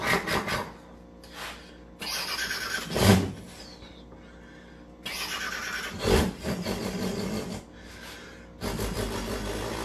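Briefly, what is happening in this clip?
A man imitating a Cummins diesel truck engine with his mouth. First comes a series of short rasping cranking bursts, two of them ending in a loud pop.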